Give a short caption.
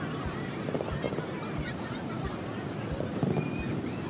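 Steady roar of the falling water at Niagara Falls.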